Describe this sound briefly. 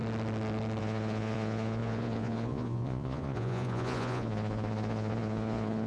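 Norton Manx single-cylinder racing motorcycle engine pulling hard at high revs, with short breaks in the note at gear changes.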